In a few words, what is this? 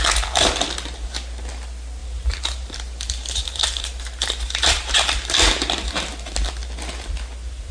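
card pack wrapper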